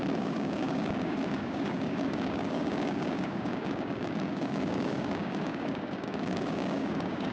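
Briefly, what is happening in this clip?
Aerial fireworks display firing a dense, continuous barrage: rapid overlapping bangs and crackle with no pause, at an even, loud level.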